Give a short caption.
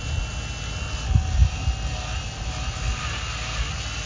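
Power drill running steadily with a high whine, its oiled bit drilling into a metal rigging terminal on a wire shroud.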